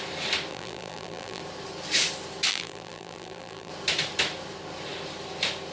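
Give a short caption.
A series of sharp knocks and clicks in small groups.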